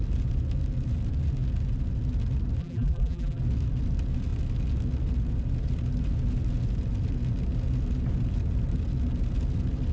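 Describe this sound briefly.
Car cabin noise while driving on rain-soaked pavement: a steady low engine and tyre rumble.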